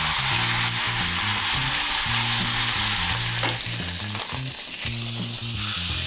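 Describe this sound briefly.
Thick ribeye steak searing in a hot oiled frying pan to build a crust: a loud, steady sizzle that starts as the meat goes in.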